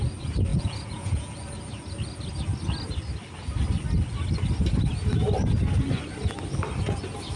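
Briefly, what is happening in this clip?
Rural open-field ambience with small birds chirping faintly throughout and a faint steady high tone. Under it run irregular low rumbles and knocks.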